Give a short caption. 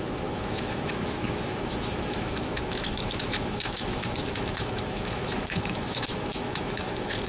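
Small plastic model-kit parts clicking and rubbing against each other as they are handled and fitted together by hand.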